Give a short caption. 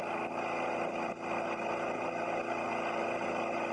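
Atomic 4 four-cylinder gasoline inboard engine running steadily under way as it is run up toward 2,000 rpm.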